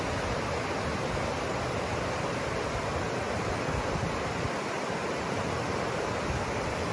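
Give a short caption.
Rapids of a fast river rushing over rocks: a steady, dense rush of white water.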